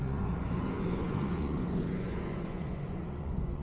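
An engine running steadily with a constant low hum, over a haze of outdoor noise.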